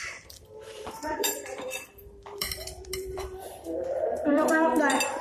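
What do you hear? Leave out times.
Metal spoons and forks clinking and scraping on plates during eating, in scattered short clinks.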